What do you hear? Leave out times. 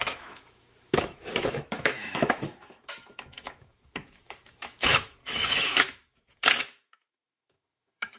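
Irregular metallic knocks, clunks and scraping from handling an NV-T350 manual transmission's aluminium case on a workbench.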